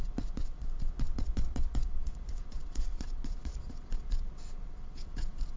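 Paintbrush dabbing and scrubbing acrylic paint on a paper palette while mixing a lighter colour. It makes irregular soft taps and scratches, with light knocks against the table.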